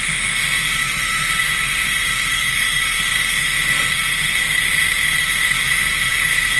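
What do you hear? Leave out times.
Helicopter in flight heard from inside the cabin: a steady drone of engine and rotors with a constant high whine over a low hum.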